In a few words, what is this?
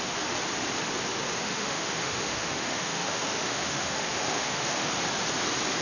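creek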